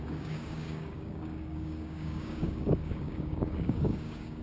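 Motorboat engine running at a steady pitch, with wind rumbling on the microphone and a few thumps in the second half.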